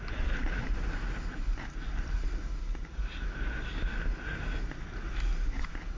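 Skis sliding and turning through snow, a hiss that swells and fades with each turn, over a steady low rumble of wind buffeting the action camera's microphone.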